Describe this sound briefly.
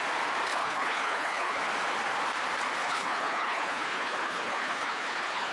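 Steady outdoor city background noise: a dense, even hiss with no distinct events.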